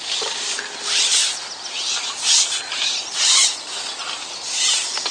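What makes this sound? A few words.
fishing pole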